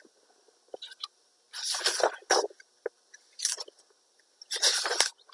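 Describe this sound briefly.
Plastic wrap crinkling in irregular bursts and copy paper rustling as the paper is laid over the inked wrap and pressed down.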